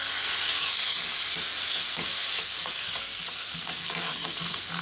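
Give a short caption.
Lemon juice hitting hot oil in a small metal kadai.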